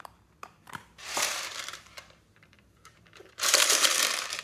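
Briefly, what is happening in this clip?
Small plastic beads poured and dropped onto slime in a plastic tray, with clicks and crunching from plastic makeup packaging being handled and opened.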